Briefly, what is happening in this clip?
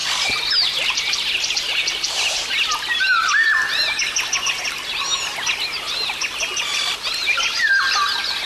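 Rainforest ambience: a dense, steady chorus of chirping creatures.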